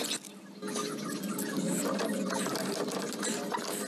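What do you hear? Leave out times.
A steel pipe wrench working on galvanized pipe fittings: a fast run of irregular metal clicks and scrapes as the jaws grip, slip and turn, tightening a joint on the leaking hot-water line.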